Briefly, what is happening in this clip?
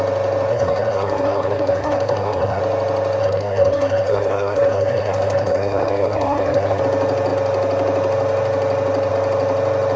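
Soviet 1D601 benchtop metal lathe running steadily with a constant hum and whine from its motor and spinning chuck, while the cutter takes a light cut on a metal tube at a small feed so the machine isn't strained.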